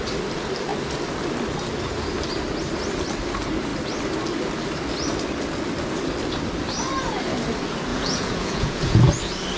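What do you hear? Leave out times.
Steady rain falling.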